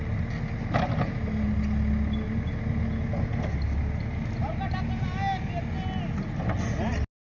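Diesel engine of a backhoe loader running steadily as it pushes soil with its front bucket, with voices calling out about four and a half seconds in; the sound cuts off abruptly near the end.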